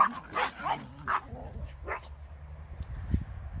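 Small terrier dogs barking in short, sharp yaps as they run, about five barks in the first two seconds or so. A single low thump comes a little after three seconds.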